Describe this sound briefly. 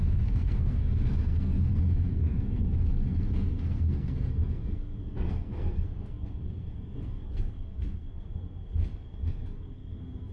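PESA 2014N Krakowiak low-floor tram running on its rails, heard from inside.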